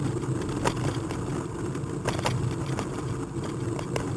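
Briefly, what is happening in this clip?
Steady running noise of a moving bike, with short rattles and knocks scattered through it.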